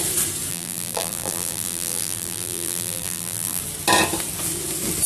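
Banana flower strips sizzling faintly as they dry-roast in a hot aluminium kadai with no oil, their own moisture hissing off. The pan is stirred, with a small click about a second in and two sharper scrapes against the pan about four and five seconds in, the second the loudest.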